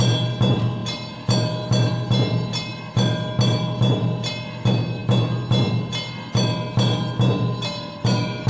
Shri Kaushika Balasubramanya Swamy Murugan Temple
Cérémonie
Puducherry, India, 8 April